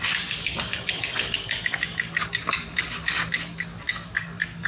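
Baby macaque chewing fruit, a quick run of short clicking smacks at about five a second.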